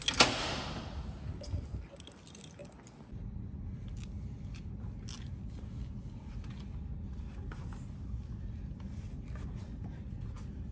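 A sharp knock with a rustle about half a second in, like the phone being handled and set down, then a steady low hum of a gym room with scattered small clicks and rustles as a person moves on an exercise mat.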